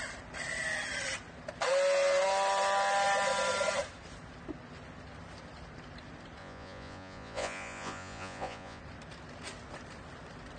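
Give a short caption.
Battery-powered handheld strapping tool running on a plastic bale strap.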